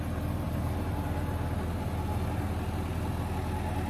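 John Deere 5050E tractor engine running steadily under load, driving an 8-foot Landforce rotavator through hard, dry soil, with the rotavator's blades churning and throwing soil.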